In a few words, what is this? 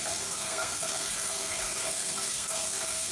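shower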